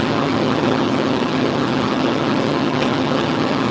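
Steady mechanical hum with a constant low tone, like a fan or a running motor, with a few faint ticks.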